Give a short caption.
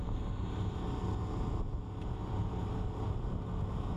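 A small sailboat's engine running steadily under way, with a low, even hum and the rush of water along the hull.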